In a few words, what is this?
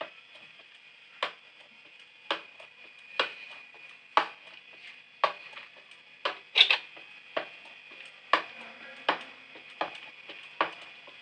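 whisk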